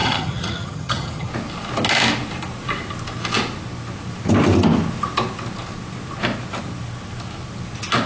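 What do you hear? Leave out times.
Hands working stiff copper house wiring in a plastic electrical box: scattered clicks, scrapes and rustles as a wire nut is twisted onto the spliced white wires and the wires are bent into place.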